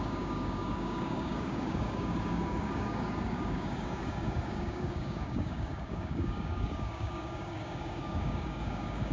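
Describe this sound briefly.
Farm tractors' diesel engines running steadily while driving over a silage clamp.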